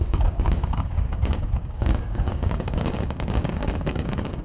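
Aerial fireworks shells bursting, a rapid run of sharp bangs over a continuous low rumble, coming thicker and faster in the second half.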